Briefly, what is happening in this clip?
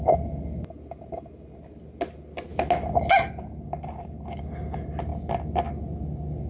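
Small plastic toy figures and toy furniture being handled and set down on a wooden floor: irregular light clicks and taps over a steady low hum.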